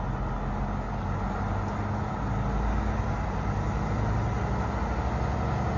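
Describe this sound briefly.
Steady engine and road rumble heard inside the cab of a moving Kenworth T680 semi truck.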